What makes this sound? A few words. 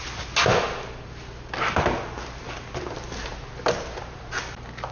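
hand tools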